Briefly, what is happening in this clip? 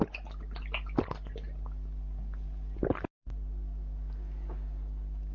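Close-miked drinking: gulps, slurps and swallows of liquid from glass bottles and a glass, with sharp clicks of glass, over a steady low electrical hum.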